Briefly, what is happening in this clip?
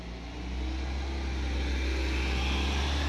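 Volvo B9TL double-decker bus's 9-litre six-cylinder diesel engine pulling away from a stop. It grows louder as the bus accelerates past.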